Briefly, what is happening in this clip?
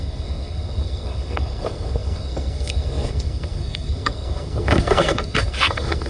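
Scattered crunches and clicks of footsteps in dry leaf litter.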